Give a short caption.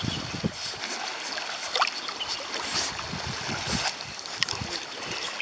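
Sea water splashing and sloshing close to the microphone as dogs paddle by.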